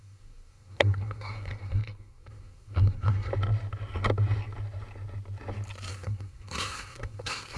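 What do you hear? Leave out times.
Footsteps crunching through snow and brush.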